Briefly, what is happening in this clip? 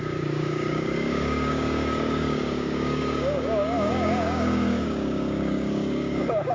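A small ATV engine running and being revved over a muddy track, its pitch rising and falling with the throttle.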